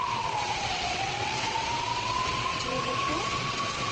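A siren wailing in one high tone that slides slowly down and back up over a few seconds, loud over the sizzle of potatoes and pointed gourd frying in a wok as they are stirred.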